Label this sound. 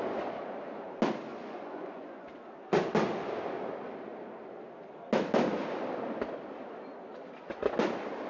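fireworks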